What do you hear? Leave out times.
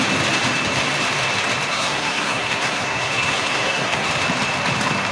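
H0-scale model train, an electric locomotive hauling passenger coaches, running along the track with a steady high whine over a constant rolling hiss.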